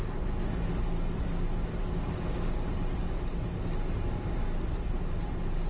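Inside a semi-truck cab cruising on the highway: a steady drone of the diesel engine and road noise, with a constant low hum.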